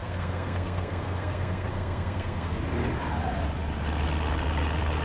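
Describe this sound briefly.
Case IH 1455 XL's six-cylinder turbo diesel engine running steadily under load while pulling a reversible plough, growing gradually louder.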